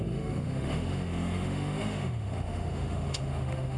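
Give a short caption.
Arctic Cat Wildcat 1000X side-by-side's V-twin engine running hard, its pitch rising and falling over and over as the throttle is worked. Steady noise from the tires on the gravel runs under it.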